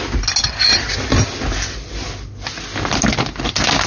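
Thin clear plastic bag crinkling and rustling as hands handle and open it. The crackles are scattered at first and grow busier in the second half.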